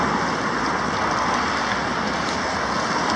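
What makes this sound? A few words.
traffic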